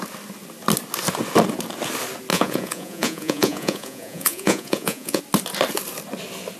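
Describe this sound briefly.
A cardboard headphone box and its packaging being handled and opened by hand. Scattered taps and scrapes on the card come first.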